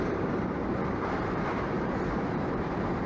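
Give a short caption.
Diesel locomotive of a standing passenger train, its engine running steadily at idle; a loud, even noise with no clear rhythm.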